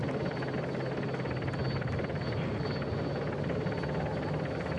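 Steady helicopter rotor and engine noise with a fast, even flutter, the background sound of aerial race coverage, with a thin steady high whine over it.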